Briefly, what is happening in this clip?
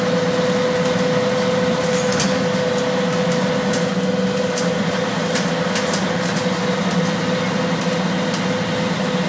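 Mercedes-Benz O500LE city bus heard from inside the passenger saloon while driving at a steady speed: a low engine drone with a steady, even-pitched whine from its ZF gearbox.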